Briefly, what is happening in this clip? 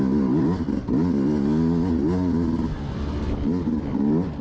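Beta RR 200 two-stroke enduro motorcycle engine revving up and down again and again as the throttle is opened and closed.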